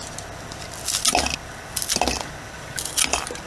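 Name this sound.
scissors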